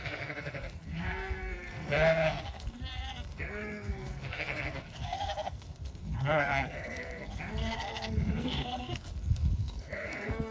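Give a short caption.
Zwartbles sheep bleating over and over.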